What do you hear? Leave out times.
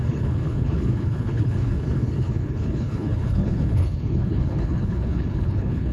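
Jet airliner cabin noise during landing, heard from a seat over the wing of a Boeing 717: a steady low rumble of engines and airflow, with an engine whine that falls in pitch.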